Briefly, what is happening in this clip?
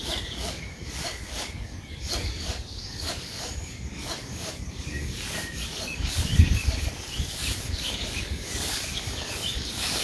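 Baitcasting reel being cranked while a jerkbait is worked, giving light, quick ticks, with birds chirping faintly.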